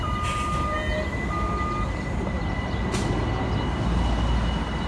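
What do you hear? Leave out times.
City street traffic with buses pulling away and passing, a steady low engine rumble. Vehicle horn toots cut through it.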